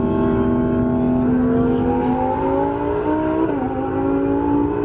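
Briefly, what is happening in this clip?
Drag race cars' engines.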